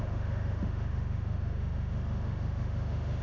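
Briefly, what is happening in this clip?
Outrigger fishing boat's engine running steadily at a constant speed, loud and low-pitched with a fast, even pulse.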